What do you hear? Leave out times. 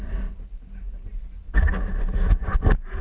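Jeep engine running low while crawling over rocks.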